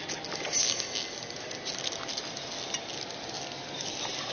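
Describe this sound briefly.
Small clicks and rubbing from hands handling a baitcasting reel and rod, a few scattered ticks over a steady background hiss.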